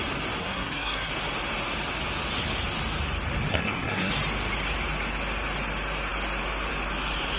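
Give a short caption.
Steady factory noise of machinery running: a continuous low hum under an even rushing noise, with no distinct tool clicks standing out.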